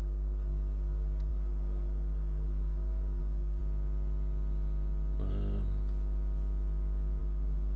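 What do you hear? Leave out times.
Steady mains hum: a loud, unchanging low electrical drone with a buzzy stack of overtones, with a few faint ticks over it.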